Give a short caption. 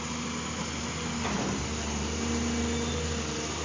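Doosan DX220LC crawler excavator's diesel engine running steadily under hydraulic load as the upper structure swings and the boom is raised, with a thin high whine over the engine.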